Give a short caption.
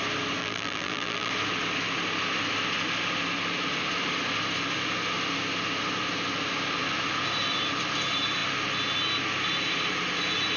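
Zoomlion combine harvester's engine and threshing machinery running steadily in a constant hum.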